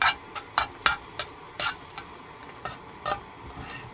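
Metal utensil stirring scrambled eggs in a small camp frying pan, clicking and scraping against the pan in irregular sharp taps, about two a second.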